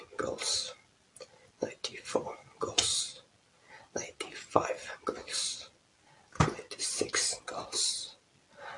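A man whispering close to the microphone, with sharp hissing 's' sounds and scattered soft clicks between the phrases.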